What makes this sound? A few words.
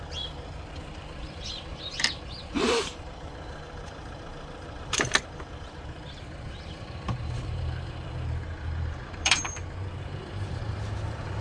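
hand tools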